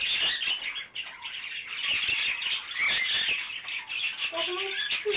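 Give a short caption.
A flock of budgerigars chattering and chirping without pause, a loud, dense mass of calls.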